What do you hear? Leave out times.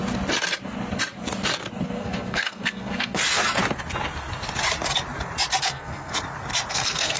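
Hands handling hard plastic organizer bins and the items going into them: a dense run of sharp clicks, taps and scrapes.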